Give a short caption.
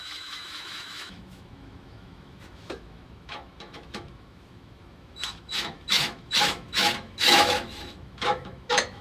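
Hand and power tools on the gearbox-to-engine bolts: a few sharp metallic knocks.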